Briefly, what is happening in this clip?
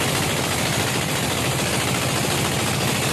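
Bandsaw sawmill running, its blade cutting lengthwise through a log, with the steady drone of the mill's motor.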